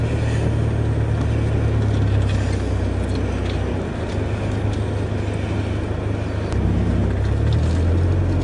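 Land Rover engine running at low revs as the vehicle crawls along a rough bush track, with a steady low hum whose note changes near the end.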